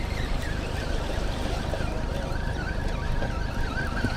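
Wind buffeting the microphone with sea waves washing against jetty rocks, a steady rushing noise with heavy low rumble. A faint wavering whine runs through the second half.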